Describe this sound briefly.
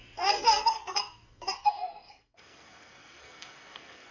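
Baby laughing in two bouts of high-pitched giggles.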